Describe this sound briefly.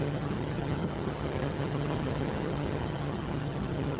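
Strong wind buffeting the microphone on a ferry's open deck.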